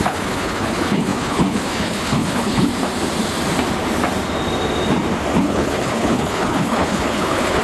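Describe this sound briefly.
High Speed Train coaches rolling past a station platform, wheels clicking over the rail joints with a steady rumble.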